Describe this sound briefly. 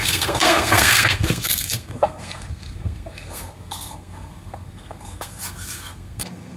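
Hands unwrapping small parts and sliding the black plastic tube sections of a telescope kit together: scattered light clicks and knocks.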